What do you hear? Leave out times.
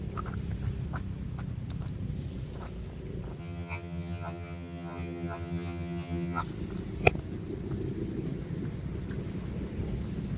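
Baby macaque sucking juice through a straw from a small carton.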